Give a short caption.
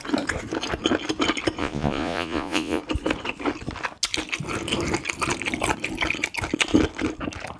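Close-miked eating.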